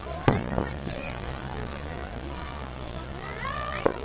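Aerial fireworks going off: a loud bang about half a second in, trailed by a short echo and a smaller crack, then a second bang at the very end.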